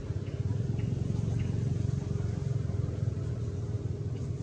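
A steady low motor hum, with a faint steady tone above it, and a few faint short high chirps.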